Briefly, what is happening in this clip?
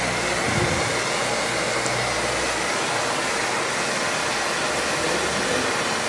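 Handheld propane torch burning with a steady hiss as its flame is played over heat-shrink tubing on a cable lead to shrink it.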